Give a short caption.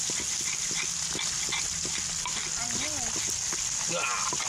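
Stone pestle crushing and grinding chilies, shallots and garlic in a stone mortar (cobek), with scattered sharp knocks of stone on stone.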